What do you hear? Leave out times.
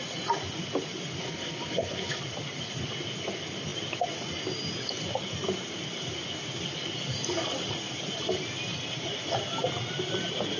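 Underwater hydrophone recording of orcas: many scattered sharp clicks and short pops, with a few faint whistles gliding up and down in pitch, over a steady high hum.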